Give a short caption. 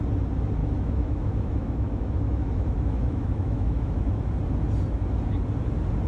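Steady low rumble of a van's engine and tyres on the road, heard from inside the cabin while driving along a highway.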